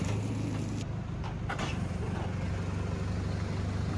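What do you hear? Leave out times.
Garbage packer truck's engine running with its rear tailgate hydraulics working as the hopper body lifts.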